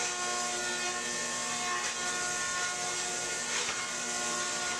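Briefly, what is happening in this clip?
Newman M68 wood planer and its trim-saw line running: a loud, steady machine whine made of several pitched tones that drop in and out, over a constant hiss.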